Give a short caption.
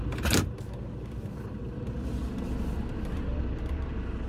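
Heavy goods truck's diesel engine running steadily with a low drone.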